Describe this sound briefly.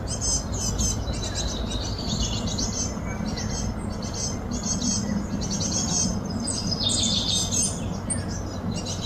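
Outdoor ambience of many small birds chirping and trilling.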